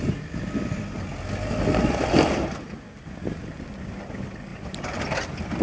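4x4 pickup truck engine labouring as the truck crawls up a rocky step, revving harder about two seconds in, then easing back to a lower rumble.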